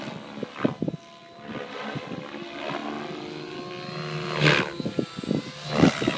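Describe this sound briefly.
Thunder Tiger Raptor E720 electric RC helicopter in flight, its rotor and motor whirring with the pitch gliding up and down as it manoeuvres.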